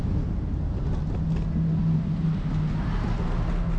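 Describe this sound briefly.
A vehicle engine running at a steady pitch with a low rumble beneath, the hum dropping out briefly a few times, with scattered light clicks and knocks.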